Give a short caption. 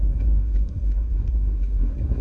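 Car interior while driving slowly: steady low rumble of the engine and tyres on the road.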